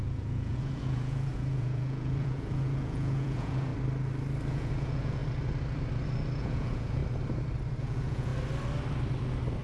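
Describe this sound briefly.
ATV engine running under way: a steady low drone whose pitch shifts a little as the throttle changes, with occasional knocks.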